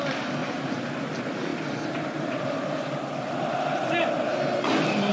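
Crowd noise from a packed football stadium, a steady din that swells toward the end, with a sudden louder surge about four and a half seconds in.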